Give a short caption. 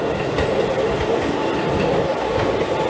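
Seibu 30000 series electric train. First its traction motors whine with steady tones as it pulls away from the platform.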